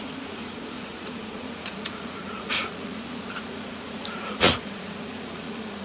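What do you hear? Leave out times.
0000 steel wool rubbing on a chrome tachometer housing over a steady low hum.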